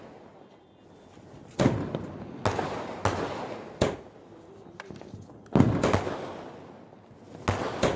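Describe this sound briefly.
Multi-shot aerial firework cake (fireshot) firing nonstop.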